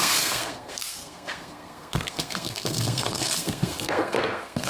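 A cardboard box handled on a wooden workbench: a broad scrape as it is shifted, then a run of crinkling and crackling from packing tape and cardboard as the retaped carton is worked open.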